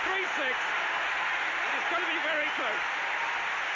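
Turned-down sound of an archive television race broadcast: a commentator speaking faintly over a steady hiss of stadium crowd noise.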